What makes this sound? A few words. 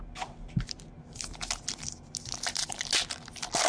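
card pack wrapper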